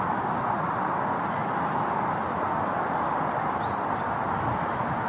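A steady outdoor noise hiss with a few faint, brief, high-pitched bird chirps, one a short sliding call about halfway through.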